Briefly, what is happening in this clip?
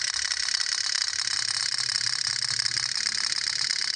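Homemade candle-heated pop-pop steam boat engine putting in a fast, steady rhythm as the boat runs on the water.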